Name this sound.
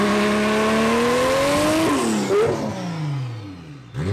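car engine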